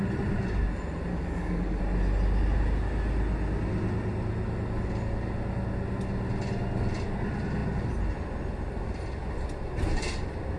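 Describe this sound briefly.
Cabin noise of a Solaris Urbino 10.5 IV city bus under way: a low engine and drivetrain drone whose pitch rises and falls as the bus speeds up and slows. Scattered clicks and rattles from the interior fittings.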